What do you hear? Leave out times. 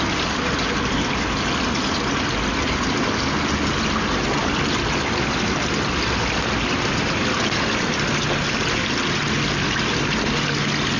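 Garden water feature.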